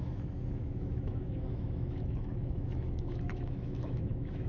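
A steady low motor drone under an even hiss, with a few faint clicks.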